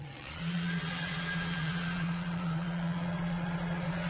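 A motor on a CNC router starts about half a second in and then runs at a steady low hum with a hiss over it.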